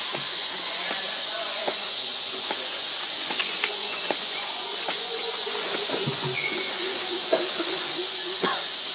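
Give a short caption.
A steady, high-pitched chorus of forest insects, its pitch band shifting up and down a few times, with faint scattered ticks and faint distant voices underneath.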